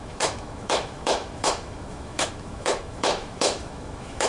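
One person clapping her hands in a steady cheer rhythm: groups of four sharp claps, each group starting about every two seconds.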